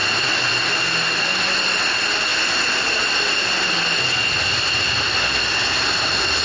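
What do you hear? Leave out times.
F-16 Fighting Falcon's jet engine running at ground idle: a steady high whine over a rumble.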